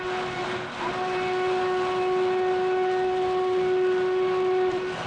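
Steam locomotive whistle blowing over the rumble of the train. There is a brief break about half a second in, then one long steady blast that stops about four and a half seconds in. Near the end the whistle sounds again, sliding quickly up to pitch.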